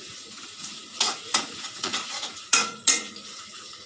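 Sliced onions sizzling in hot oil in a metal pan while a perforated steel spatula stirs them, scraping and clinking against the pan about five times.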